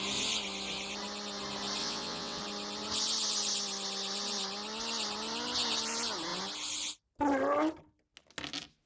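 Steady motor-like drone with a hiss above it; its pitch wavers and sags before it cuts off abruptly about seven seconds in. A short wavering, gliding squeal and several sharp knocks follow.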